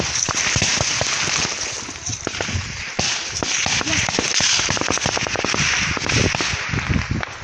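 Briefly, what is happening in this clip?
Rapid, repeated gunshots cracking in quick succession, mixed with rustling as the phone is jostled near the ground.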